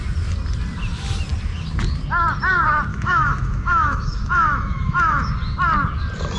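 A crow cawing, a run of about seven caws at roughly two a second, starting about two seconds in, over a steady low background rumble.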